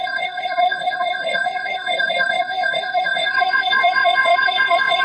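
Midland NOAA weather radio sounding its alert for a severe thunderstorm watch: a fast beeping that alternates between two pitches, several beeps a second. About three seconds in, a steady single-pitch tone, the broadcast's 1050 Hz warning alarm tone, joins the beeping.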